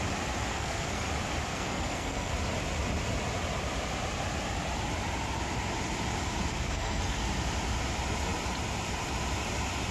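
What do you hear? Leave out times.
Steady rushing roar of a tall waterfall, the water falling hard and constant.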